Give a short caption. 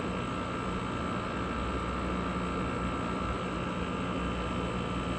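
A 1960s–70s GE Thinline air conditioner running steadily, heard at its outdoor grille. Its condenser fan blows air over a constant hum.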